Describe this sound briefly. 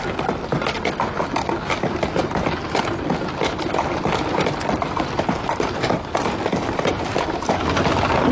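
Hooves of a pair of horses clip-clopping on a dirt road as a horse-drawn cart approaches.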